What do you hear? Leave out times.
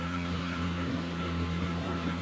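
Engine of a large marina boat-handling forklift running steadily under load as it carries a boat.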